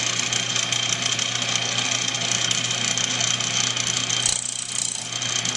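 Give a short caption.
Wood lathe running with a steel scraper hollowing the inside of a spinning walnut burl cup.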